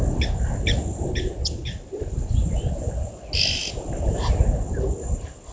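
Wild birds chirping: a quick run of short high chirps a second or two in, then a brief harsher call about three seconds in, over a thin steady high-pitched whine. A loud, uneven low rumbling noise runs underneath and is the loudest sound.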